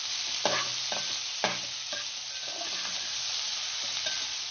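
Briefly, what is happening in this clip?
Chopped cabbage, tomato, green chillies and curry leaves sizzling in hot oil in a metal kadai.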